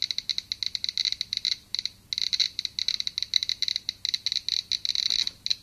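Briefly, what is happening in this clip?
Homemade Geiger counter with an SBT-10 tube clicking rapidly and irregularly, one sharp high click per detected particle, packed into a dense crackle with short thinner stretches. The rate is about 1100 counts per minute (around 6 µSv), high enough to set off the counter's alarm.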